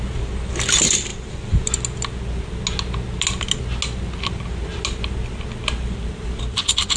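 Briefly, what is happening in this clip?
Scattered clicks, taps and scrapes of a stainless-steel wristwatch with a rubber strap being handled and fitted into a metal watch-case holder.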